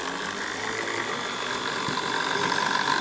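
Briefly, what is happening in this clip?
Model railway Sprinter railcar running past on the track, its electric motor whining and growing louder as it nears.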